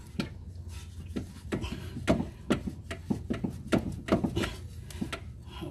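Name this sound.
steering knuckle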